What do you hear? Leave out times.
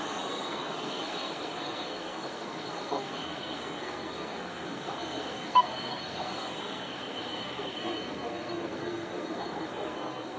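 Jet engines of a taxiing Boeing 767 at idle thrust: a steady engine noise with a faint high whine.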